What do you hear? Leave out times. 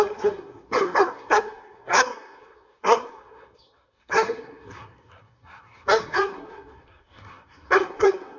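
A dog barking over and over in quick runs of several sharp barks, with short pauses between the runs.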